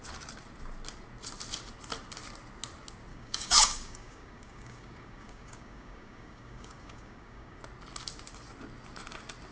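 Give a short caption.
Trading cards being slid into clear plastic sleeves and rigid plastic toploaders: scattered short crinkles and scrapes of plastic.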